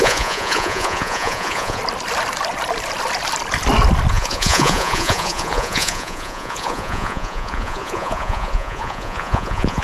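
River water rushing and splashing, with sharp splashes from a hooked fish thrashing at the surface close by. A heavier low rumble and splashing comes about three and a half to four and a half seconds in.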